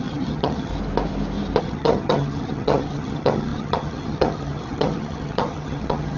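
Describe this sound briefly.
Chalk writing on a chalkboard.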